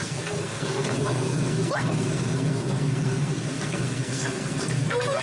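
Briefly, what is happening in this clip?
Hot oil sizzling steadily as a puri deep-fries in an iron kadai, over a low steady hum.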